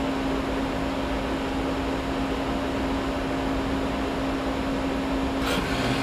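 Adept SCARA robot work cell humming steadily with one constant tone while the arm holds its position. Near the end the arm swings, with a short burst of noise and a brief lower whir of its motors.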